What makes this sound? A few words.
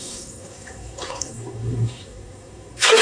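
pouring water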